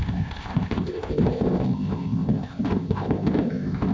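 Passenger train running, heard from inside the coach through an open window: a dense low rumble with frequent irregular knocks from the wheels and carriage.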